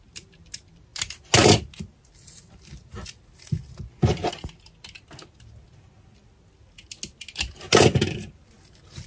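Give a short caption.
Utility knife blade slicing and scraping through the thick rubber insulation of a 4/0 battery cable: a few short, separate cuts with small clicks between.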